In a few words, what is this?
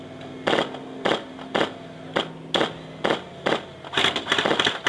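airsoft gun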